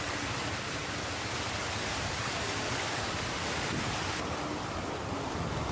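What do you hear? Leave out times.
Steady rushing of floodwater pouring across a road, with vehicle engines running under it.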